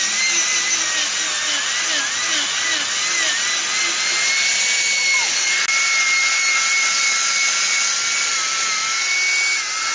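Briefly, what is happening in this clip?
Angle grinder with an abrasive disc grinding a segmented wooden vase blank as it spins on a wood lathe: a high motor whine that wavers and dips in pitch as the disc bears on the wood, over a steady hiss of abrasion.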